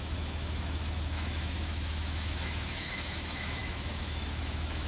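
Steady low hum of machinery in a factory hall, with a hiss that comes in about a second in and fades out near the end.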